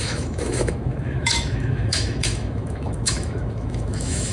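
Close-miked eating of sauce-dipped snow crab: wet, squishy mouth sounds with a few sharp clicks through the middle.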